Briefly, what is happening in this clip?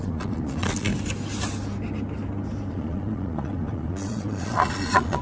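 A steady low hum.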